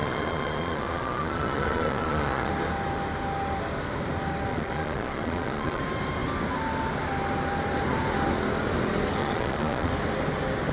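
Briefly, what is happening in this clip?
Steady road-traffic and riding noise from a motorbike moving in traffic, with a faint tune of single held notes stepping up and down over it.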